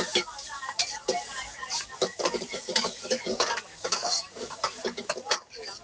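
Metal ladle scraping and clanking in a wok during stir-frying, with sizzling underneath. Near the end come a few sharp knocks of the ladle on the wok before the stirring stops.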